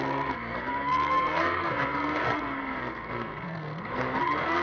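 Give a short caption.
Formula Student race car heard from on board, its engine revving up and dropping back again and again as it accelerates and brakes between the corners of a cone course.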